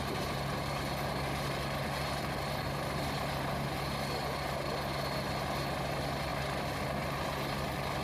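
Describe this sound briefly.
Agusta A109 helicopter running on the ground with its rotor turning: a steady turbine whine over constant rotor noise, at ground-run speed before lift-off.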